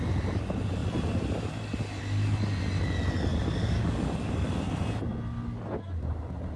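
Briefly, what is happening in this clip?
Motorcycle engine running steadily on the move, with wind noise on the microphone.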